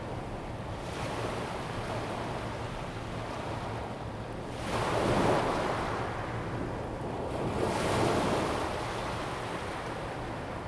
at the seaside, Sound waves, Aircraft flying through
Zoom H2n MS+XY + H6 XY